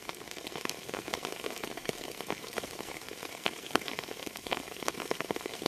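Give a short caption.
Steady rain falling on a surface, a dense, even hiss of countless individual drop hits with no change in strength.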